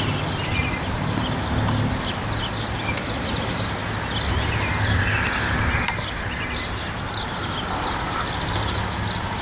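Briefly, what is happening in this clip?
Birds chirping and singing in many short, high notes over a low steady outdoor rumble.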